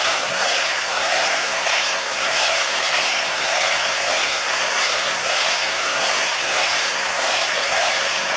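A large, dense crowd's continuous roar, pulsing faintly throughout.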